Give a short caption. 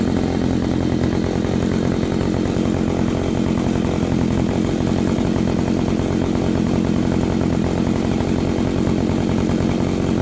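Dolpima BK-3A two-stroke chainsaw engine running steadily with the chain not cutting.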